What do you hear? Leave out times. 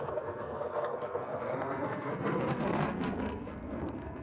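F-16 fighter jet flying past overhead.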